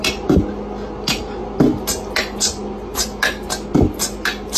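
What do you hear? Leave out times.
A cat's claws clicking on a tiled floor as it walks.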